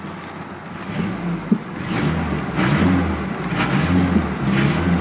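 A 1997 Ford Ranger's 2.3-litre four-cylinder engine, heard from inside the cab, blipped up from idle about four times in short revs. There is a single click just before the first rev.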